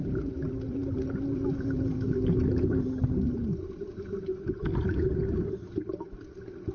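Muffled underwater sound: a dense low water rumble, with a low drawn-out tone held for about three seconds that bends down and fades out near the middle.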